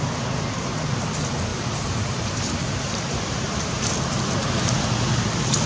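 Steady low background rumble with no distinct events, and a couple of faint ticks.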